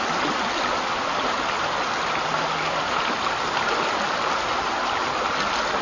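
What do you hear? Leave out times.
Small creek flowing steadily over shallow riffles, a constant rushing of water.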